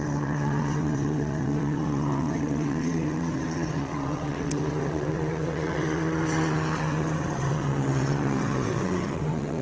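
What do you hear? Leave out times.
Engines of several racing pickup trucks running at speed, their pitch rising and falling as they pass and change speed around the track.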